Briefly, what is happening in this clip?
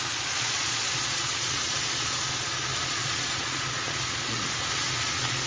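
Chinese broccoli (kailan) sizzling steadily as it stir-fries in a nonstick frying pan, turned with a spatula.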